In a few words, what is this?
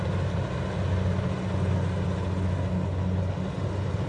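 combine harvester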